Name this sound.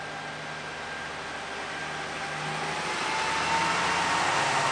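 train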